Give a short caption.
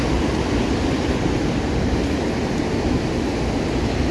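Ocean surf washing onto a sandy beach: a steady rushing noise with a low rumble beneath it.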